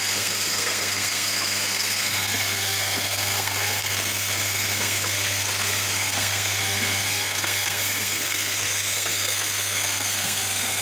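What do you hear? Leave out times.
Automatic MCB box-clamp screwing and assembly machine running, with its vibratory bowl feeder. A steady hum and hiss carry throughout.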